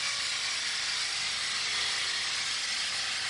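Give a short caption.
Supercharged LT5 V8 of a C7 Corvette ZR1 running at low revs while the car coasts down on a chassis dynamometer after a power run, tyres and rollers spinning down. A steady loud running noise with a whine that slowly falls in pitch as the level gradually eases off.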